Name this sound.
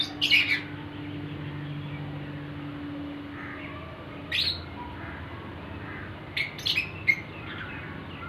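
lovebird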